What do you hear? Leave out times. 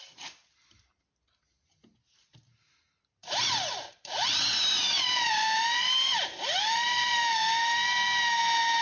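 Dorkel DRD-500-2 500 W corded impact drill boring into a wooden beam. After a few faint clicks.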